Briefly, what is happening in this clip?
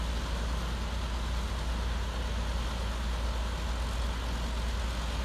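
Griffon 12000TD hovercraft running steadily while it hovers in place on its cushion: an unbroken drone of its engines and fans with a deep low rumble.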